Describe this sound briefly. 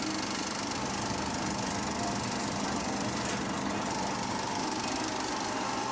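A 1920s-built cinema film projector, converted for sound, running steadily: a fast, even mechanical clatter with a steady hum underneath.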